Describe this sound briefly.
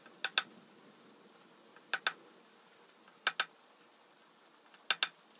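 Cordless drill running in a drill guide, boring a mounting hole into the epoxy granite lathe bed.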